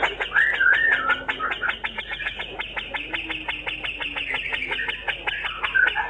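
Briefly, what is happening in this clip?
Male grey-cheeked bulbul (cucak jenggot) singing vigorously.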